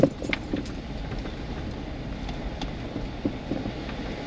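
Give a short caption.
Off-road vehicle driving slowly down a rough sandy forest track, heard from inside the cab.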